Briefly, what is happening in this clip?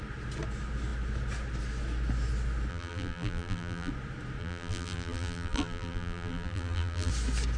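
Hand-handling of an electric kettle's plastic handle as its parts are pressed and fitted together: scattered sharp plastic clicks and rubbing, the loudest a pair of clicks early on, over a steady low hum and a low handling rumble that swells and fades.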